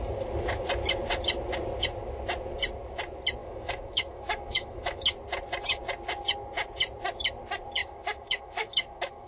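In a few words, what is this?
peregrine falcon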